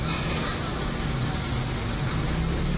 陳氏宗祠, Jincheng Township - In front of the traditional architecture
In the street, In front of the traditional architecture, Traffic Sound